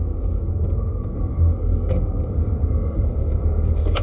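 Steady low rumble of a car heard from inside its cabin, with two sharp clicks shortly before the end.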